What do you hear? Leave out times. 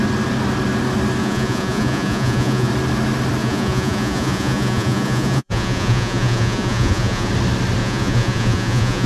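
Case IH Axial-Flow combines running steadily in the field.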